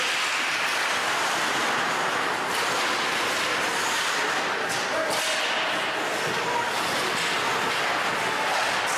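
Ice hockey play at rinkside: a steady hiss and scrape of skates on the ice, with a few sharp clacks and thuds of sticks, puck and boards.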